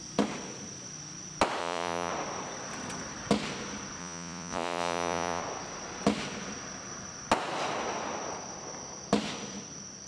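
A 48-shot, 500-gram consumer firework cake firing a steady sequence of sharp shots, one every one to two seconds, about nine in all. A hissing rush of noise spreads after several of the reports.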